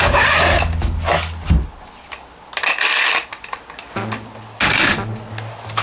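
Rubbing and scraping strokes as a veneer press's screw clamps are loosened and its metal bars pulled away, over a low hum that stops about two seconds in.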